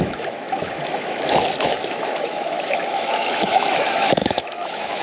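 Fast river current rushing and splashing around a wading angler, with a few knocks from handling the fly rod. About three and a half seconds in comes a brief loud burst of rapid rattling as the rod loads with a hooked fish.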